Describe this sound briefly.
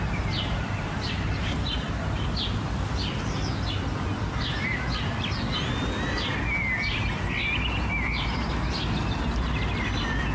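Sfenj dough frying in a saucepan of hot oil: a faint sizzle with many small irregular crackles and pops.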